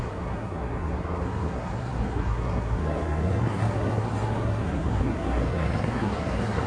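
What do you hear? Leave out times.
Steady city road traffic: cars and vans running along a multi-lane road, a continuous rumble of engines and tyres.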